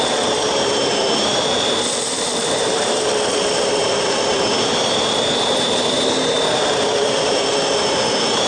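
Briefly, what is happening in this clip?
Lindhaus Aria Elite canister vacuum running with its electric power head while picking up debris from carpet. It makes a steady, loud whine with a high tone that wavers slightly.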